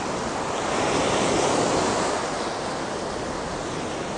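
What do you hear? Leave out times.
Ocean surf breaking and washing up the shallow beach, a steady rushing noise.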